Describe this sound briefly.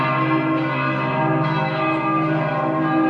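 Church bells ringing, several at once in a continuous overlapping peal.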